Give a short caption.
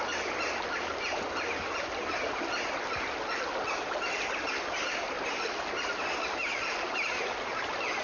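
Forest stream rushing over mossy boulders in a steady wash, with birds chirping repeatedly over it.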